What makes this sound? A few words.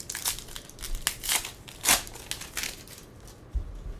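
card pack wrapper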